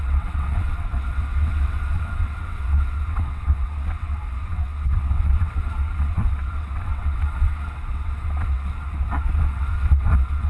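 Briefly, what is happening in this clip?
Airflow buffeting the microphone of a camera mounted on a hang glider in flight: a loud, steady low wind rumble.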